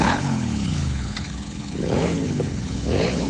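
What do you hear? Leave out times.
Motorcycle engines revved again and again, each rev a quick rise and fall in pitch, with several bikes running at once and people talking around them.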